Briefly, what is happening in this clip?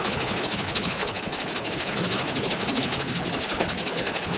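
Live-steam gauge 1 model of a Southern Pacific F-4 2-10-2 steam locomotive running along the track: a rapid, steady chatter of exhaust and wheels over a high hiss of steam.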